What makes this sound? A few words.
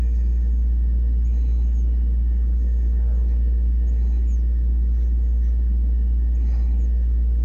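hum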